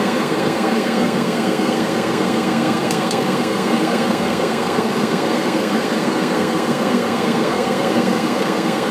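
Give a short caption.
Steady cockpit noise of a Boeing 737 creeping along the runway at low thrust: a constant engine and air-conditioning drone with no spool-up. A few sharp clicks sound over it.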